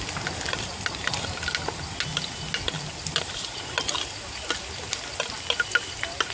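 A series of sharp, irregular clicks and taps, about two a second, over a steady low hum.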